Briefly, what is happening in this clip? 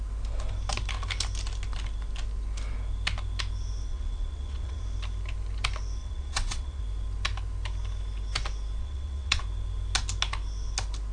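Typing on a computer keyboard: irregular key clicks coming in quick clusters with short pauses, over a steady low hum.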